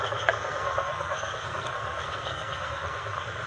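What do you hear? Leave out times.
Outdoor ambience.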